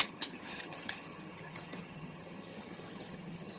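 A few sharp clacks from a young alligator snapping its jaws at food held above it: two close together about a third of half a second in, another half a second in, and one more near the end.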